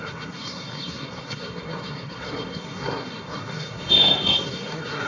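A horn sounds two short toots in quick succession about four seconds in, over a low steady background hum.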